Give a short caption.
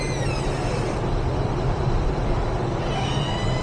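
Busy city street traffic: a steady low rumble of passing vehicles.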